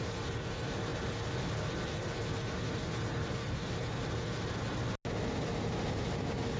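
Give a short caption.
Steady low drone of a boat's marine diesel engine, with a faint steady hum on top and a rush of water and wind.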